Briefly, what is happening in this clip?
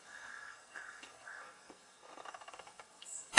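Scattered metal clicks and knocks from working a brake hard line and tools into place at the wheel well.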